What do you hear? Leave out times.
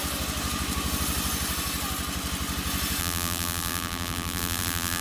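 Sawmill band saw cutting albasia logs into rafter stock, its drive running steadily and loudly underneath.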